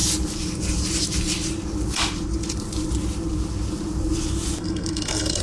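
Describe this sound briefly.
Gloved hands handling a halved avocado, with soft rustling and squishing.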